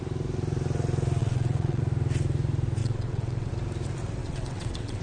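A motor vehicle engine hums low as it passes, swelling to its loudest about one and a half seconds in and then slowly fading. A few faint high clicks come near the middle and again toward the end.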